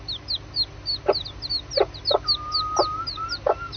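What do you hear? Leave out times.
Red junglefowl hen clucking in short, separate clucks while her newly hatched chicks peep rapidly in thin, high cheeps.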